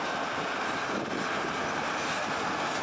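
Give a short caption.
A cane train's long rake of empty sugar-cane bins, drawn by a diesel locomotive, rolling past on narrow-gauge track.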